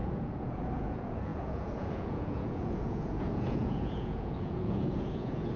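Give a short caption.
Go-kart engine running on the track, its pitch rising and falling as the throttle is opened and eased.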